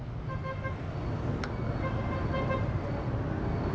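Road traffic rumbling past, growing louder, with a vehicle horn beeping in two short spells and a couple of sharp clicks.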